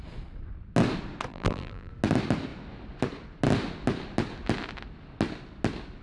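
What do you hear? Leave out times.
Aerial fireworks bursting.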